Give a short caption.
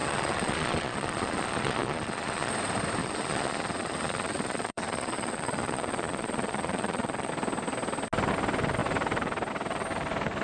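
Helicopter heard from aboard in flight: dense, steady rotor and engine noise with a thin high whine over it, as it comes in to land on a helipad.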